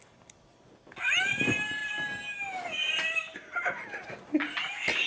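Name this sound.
toy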